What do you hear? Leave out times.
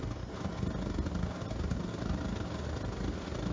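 Homemade propane vortex ring burner running under a mono-tube steam coil with a steady low rushing noise.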